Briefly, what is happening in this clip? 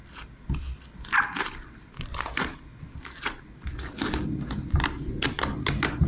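Hands squeezing, folding and stretching a soft homemade slime of PVA glue, flour and potato starch against a wooden table: irregular sticky clicks, pops and crackles.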